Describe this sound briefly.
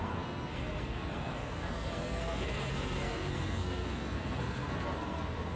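City street traffic: cars running and passing on the road in a steady low rumble.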